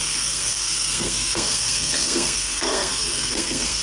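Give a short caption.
Freshly added chopped onions sizzling in hot oil in a metal karahi, with a metal spoon scraping and clicking against the pan as they are stirred.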